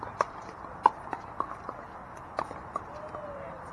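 Pickleball paddles striking a plastic ball in rallies on the surrounding courts: a string of sharp, hollow pops at irregular intervals, the loudest about a second in.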